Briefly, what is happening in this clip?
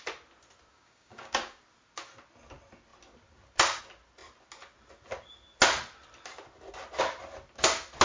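Plastic snap clips on an HP 24ES monitor's back cover popping loose as the cover is pried off with a plastic pry tool and a flat screwdriver: a long run of sharp, irregularly spaced snaps and clicks, some in quick clusters, with plastic scraping between them.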